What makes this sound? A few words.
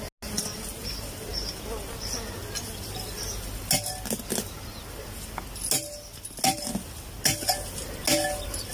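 hoe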